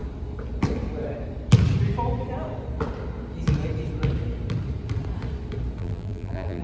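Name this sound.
basketball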